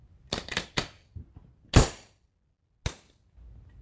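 Sharp metallic clicks and clacks of a Colt 1911 pistol's slide and parts being worked by hand: a quick run of four clicks about half a second in, the loudest clack about two seconds in, and one more about a second later.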